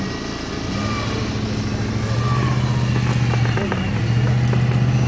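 Jeep Grand Cherokee winching itself through a deep mud hole on a line anchored to a tree: a steady motor drone that sags briefly and picks up again twice, with a few sharp cracks near the middle.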